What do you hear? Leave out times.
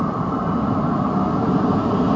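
Keihan 7000 series electric train arriving at an underground platform: its running rumble grows steadily louder as it comes in, with a motor whine gliding down in pitch as it slows.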